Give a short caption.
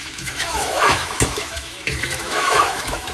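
Spoon stirring and scraping food frying in a pot, with a steady sizzle and frequent sharp clicks of the spoon against the pot.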